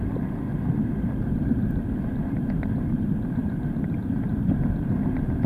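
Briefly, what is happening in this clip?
Muffled water noise from a camera held under water in a tide pool: a dense low rumble with scattered clicks and crackles.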